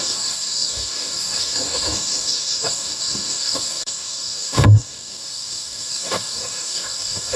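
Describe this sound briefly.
Steady high-pitched insect chorus.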